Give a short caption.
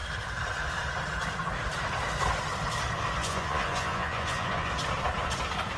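Steam-hauled passenger train passing.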